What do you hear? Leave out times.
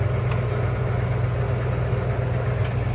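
A large bus's diesel engine idling steadily, heard from inside the driver's cab.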